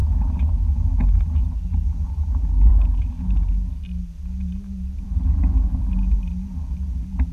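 Underwater noise from a submerged microphone: a low rumble that swells and eases, with a wavering hum and a few faint clicks.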